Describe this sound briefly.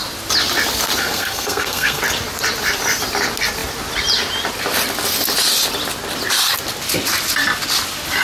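Ducks quacking again and again.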